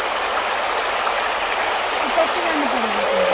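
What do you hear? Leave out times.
Shallow forest stream flowing steadily over stones.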